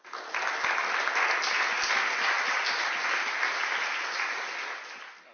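Audience applauding for about five seconds, then cut off abruptly.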